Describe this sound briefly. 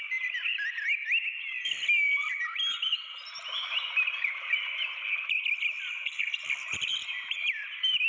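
Orange-headed thrush singing without pause: a fast, varied warbling of short whistled phrases that rise and fall, over a steady hiss of running water from a waterfall.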